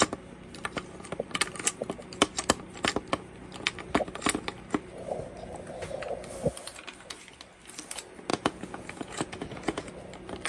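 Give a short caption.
Socket wrench turning a Remington 870 stock bolt into the butt stock.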